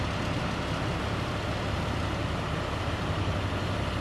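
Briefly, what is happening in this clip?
Truck crane's diesel engine running with the whine of its hydraulic pump while the boom is worked.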